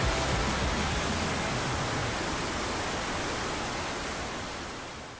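Steady rushing of water pouring over a dam's weir into churning foam, fading out to silence near the end.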